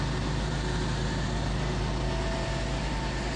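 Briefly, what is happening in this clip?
Steady machine hum with several held tones, like a motor running, over general site noise.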